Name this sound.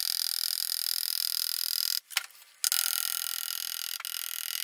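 engraving tool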